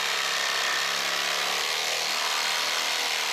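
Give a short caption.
Electric jigsaw cutting through a wooden board, its motor running steadily with a high whine.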